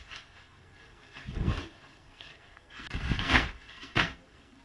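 Clear plastic wrap being pulled off a plastic tower air cooler, rustling and crinkling in a few short bursts, with dull bumps as the unit is handled. The sharpest crackle comes about four seconds in.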